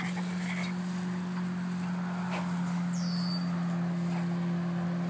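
A steady low hum, with faint rustling and clicks as the dogs push through long grass and a single short high chirp, falling in pitch, about two and a half seconds in.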